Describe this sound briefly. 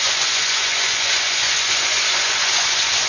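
Diced meat and vegetables (potato, carrot, onion, zucchini) sizzling steadily in a wok as they are stir-fried together, with a few sharp knocks of the spatula against the pan.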